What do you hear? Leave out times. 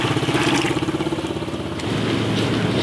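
A motor running steadily, over water running from a hose into a plastic basin.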